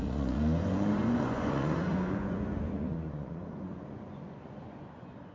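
BMW 428i Gran Coupe's 2.0-litre turbocharged four-cylinder engine pulling away and accelerating, its note rising in pitch for about two seconds, then fading as the car draws off down the road.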